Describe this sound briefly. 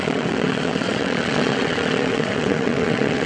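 Aircraft jet engines running steadily: a constant loud roar with a steady hum underneath.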